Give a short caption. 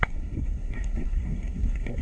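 Underwater sound picked up by a handheld camera in its housing while freediving: a steady low rumble of water moving against the camera, with a few sharp clicks.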